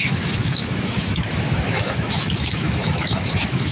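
Footsteps crunching over dry needle litter and twigs on a forest floor: a run of short, irregular crackles, the loudest right at the start, over a low steady rumble.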